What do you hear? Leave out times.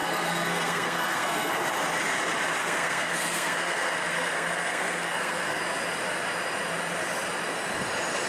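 TTC subway trains moving slowly through yard tracks and switches: a steady rumble of steel wheels on rail over a low steady hum.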